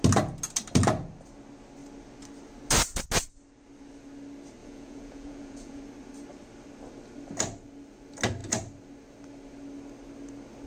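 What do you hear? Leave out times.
Small precision lathe in a machine shop.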